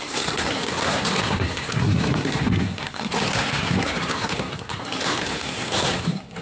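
Plastic bag of potting soil crinkling and rustling as soil is poured from it into a plastic flowerpot.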